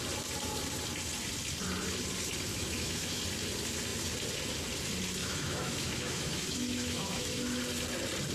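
Turkey-bacon-wrapped chicken breasts frying in sunflower oil in an iron skillet, with a steady sizzle.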